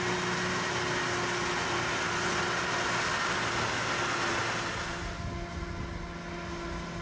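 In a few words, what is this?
farm machinery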